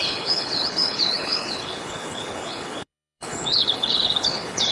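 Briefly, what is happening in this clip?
Several small birds singing and chirping in short, overlapping phrases and trills over a faint steady hiss.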